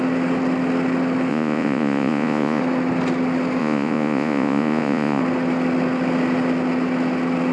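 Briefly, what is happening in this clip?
Car driving at highway speed heard from inside the cabin: a steady drone of engine and tyres on the road.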